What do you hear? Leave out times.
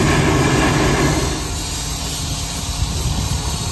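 Bucyrus-Erie 50-B steam shovel working, its steam engine running with a loud hiss of escaping steam.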